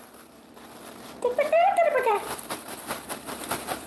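A short burst of a woman's voice, then a clear plastic bag crinkling as it is handled: a quick run of small crackles through the second half.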